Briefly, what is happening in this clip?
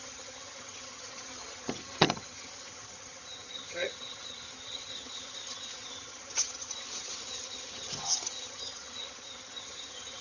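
Honeybees buzzing in flight around an open hive, a steady hum. Scattered sharp knocks and clicks sound over it.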